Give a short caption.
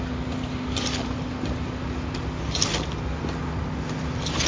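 A lineman's metal climbing gear and tool-belt hardware clinking and jangling as he steps down a wooden utility pole on climbing hooks.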